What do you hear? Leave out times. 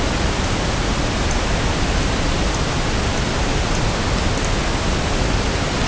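Steady hiss of microphone recording noise, with a few faint mouse clicks.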